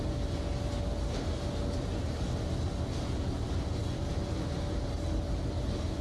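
Steady din of fish-processing machinery on a fishing ship's processing deck: a deep rumble with a steady hum and light clatter from the conveyors and machines.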